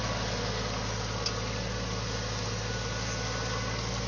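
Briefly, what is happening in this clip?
Kubota Aste A-195 compact tractor's diesel engine running steadily under load while pulling a two-furrow plough through the soil.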